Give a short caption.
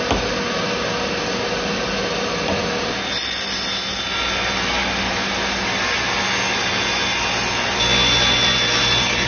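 A power tool working wood.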